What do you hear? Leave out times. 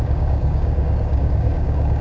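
Piper Archer II's four-cylinder Lycoming O-360 engine running at low power, heard from inside the cockpit during the landing roll-out.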